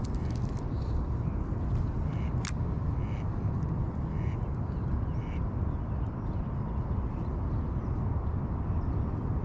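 Ducks quacking in short, repeated calls over a steady low rumble, with one sharp click about two and a half seconds in.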